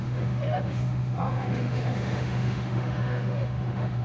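Steady low engine drone from a motorboat out on the water, holding one pitch, with faint distant voices of children over it.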